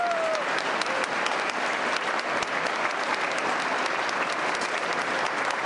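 Audience applauding, a dense steady patter of many hands clapping. A single high held note sounds over it at first and stops about half a second in.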